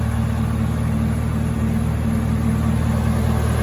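The 2019 Chevrolet Camaro ZL1's supercharged 6.2-litre LT4 V8 idling steadily with the hood open.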